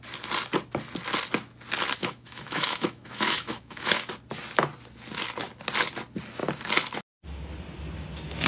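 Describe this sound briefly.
Slime being worked by hand, crackling and popping.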